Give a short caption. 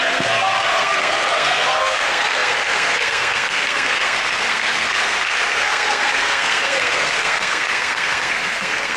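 Church congregation applauding and cheering after a baptism by full immersion, with scattered shouts over the clapping.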